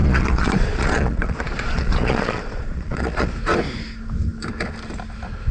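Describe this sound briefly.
Wind rumbling on the microphone, with scattered clicks, knocks and scrapes of a knife and hands cutting a bait fish on a side-by-side's tailgate.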